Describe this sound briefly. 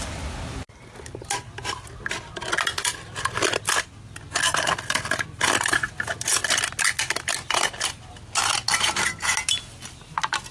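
Scissors cutting a thin aluminium drink can: a long run of sharp snips and crinkling metal, in several bursts with short pauses.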